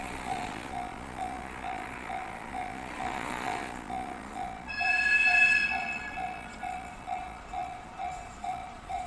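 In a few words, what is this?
level crossing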